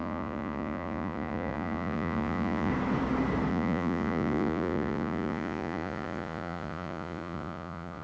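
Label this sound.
tram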